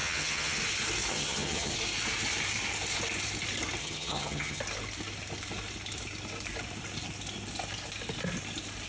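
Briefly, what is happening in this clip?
Fish frying in hot oil in a wok.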